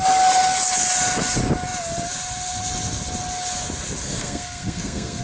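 Radio-controlled model F-35 jet flying overhead: a steady engine whine over a rushing hiss, loudest in the first second or so, its pitch dipping briefly about two seconds in.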